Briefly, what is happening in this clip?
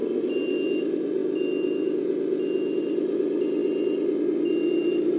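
Radio-controlled 10x10 roll-off dump truck driving at low speed: a steady droning hum.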